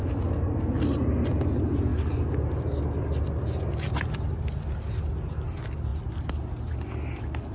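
Footsteps on a paved path over a steady low rumble, with a constant high-pitched insect drone from the surrounding woods; a couple of sharp clicks about four and six and a half seconds in.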